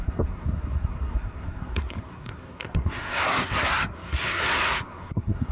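Two rubbing strokes, each nearly a second long, about two and a half seconds in, with a few sharp clicks before and after, over a low rumble.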